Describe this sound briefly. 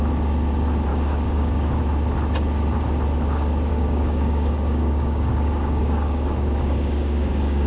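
Skid-steer loader's engine running steadily under load.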